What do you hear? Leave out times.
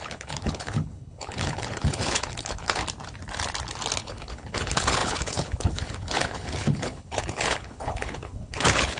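Plastic packaging crinkling and rustling while a new tailgate handle is unwrapped and handled, with many short sharp clicks and taps.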